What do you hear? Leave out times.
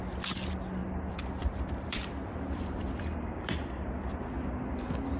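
An axe chopping into firewood.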